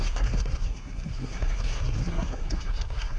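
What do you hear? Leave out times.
Mountain bike riding down rocky dirt singletrack: tyres rolling over rock and gravel, with frequent short rattles and knocks from the bike, and wind buffeting the microphone.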